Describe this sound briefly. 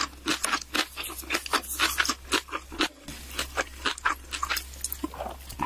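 Close-miked ASMR eating: rapid, continuous crunching and chewing of food, with a steady low hum underneath.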